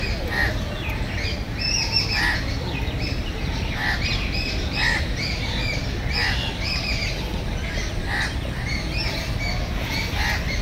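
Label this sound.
bird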